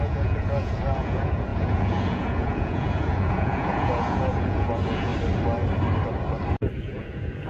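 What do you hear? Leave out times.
Jet airliner's engines at takeoff power as it climbs out, a loud steady rumble that slowly fades.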